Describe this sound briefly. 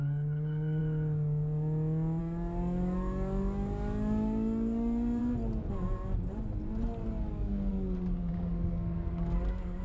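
Supercharged Honda K20 inline-four in an old Honda Civic, heard from inside the cabin under hard driving.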